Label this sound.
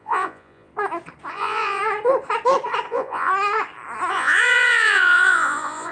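baby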